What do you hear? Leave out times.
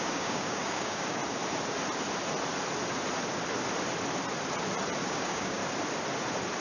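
Waterfall and cascading mountain stream.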